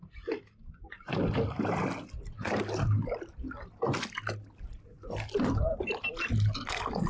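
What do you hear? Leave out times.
Small waves slapping and sloshing against the boat's hull in irregular splashes, over a low steady hum.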